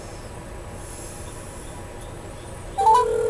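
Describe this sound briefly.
A telephone line on hold, heard through a phone's speaker.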